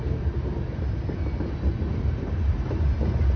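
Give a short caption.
CN freight train rolling past at track side.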